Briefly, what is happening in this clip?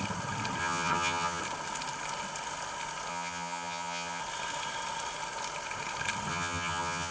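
Underwater sound from a diver's camera.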